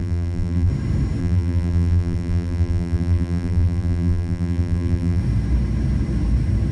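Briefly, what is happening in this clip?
Steady roar of a Boeing 737's jet engines and rushing air heard inside the passenger cabin on final approach, a low rumble with faint steady whining tones above it.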